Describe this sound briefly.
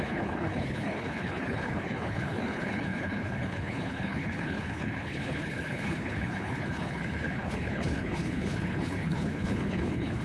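Freight train of open gondola wagons rolling past close by at speed: a steady heavy rumble of steel wheels on the rails, with clicks from the rail joints and a steady high ringing tone over it.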